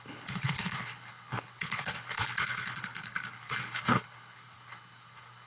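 Computer keyboard typing: a short burst of keystrokes about half a second in, a longer run of keystrokes from about two seconds, and a last single keystroke at about four seconds, after which the typing stops.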